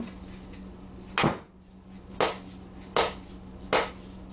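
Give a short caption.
Sharp knocks of a hatchet being struck against a wooden workbench.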